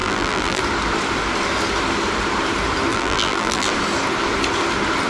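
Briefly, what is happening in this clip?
Steady low rumbling hum with a few faint, scattered clicks and smacks from people eating with their hands.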